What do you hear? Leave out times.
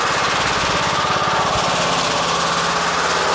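Husqvarna riding mower's engine running steadily with an even pulse, just after being jump-started.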